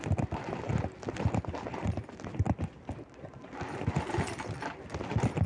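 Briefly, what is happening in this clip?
Irregular knocking and rattling of an electric scooter jolting as it is moved slowly over a rough floor.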